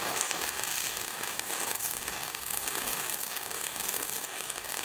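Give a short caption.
E6010 stick-welding arc on a 1/8 inch rod, crackling steadily as a digging root pass is run into the gap between the beam's web and flange.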